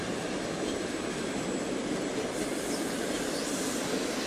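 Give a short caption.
Passenger train hauled by a PKP EP08 electric locomotive arriving and rolling past close by.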